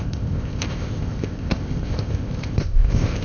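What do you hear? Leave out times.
Handling of a clutch purse and its tissue-paper packing: rustling, light scrapes and scattered clicks of the purse's metal frame, over a low steady hum.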